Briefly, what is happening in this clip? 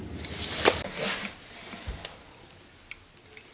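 Ingredient handling over a stainless steel saucepan.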